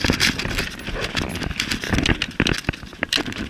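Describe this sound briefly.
Irregular scraping, rattling and sharp clicks of gear being handled and shifted about inside a car, close to the microphone.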